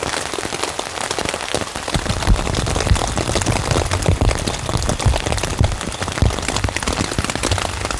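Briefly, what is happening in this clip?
Steady rain falling on a tarp shelter, heard from underneath: a dense hiss of countless separate drops striking the fabric.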